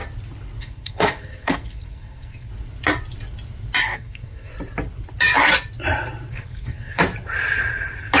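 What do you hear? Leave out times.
A utensil clinking and scraping in a pot of jjajangmyeon noodles as they are mixed.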